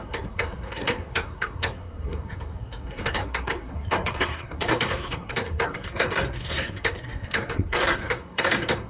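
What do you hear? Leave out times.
Hand socket ratchet with a deep socket clicking in repeated short runs as bolts are cranked down tight.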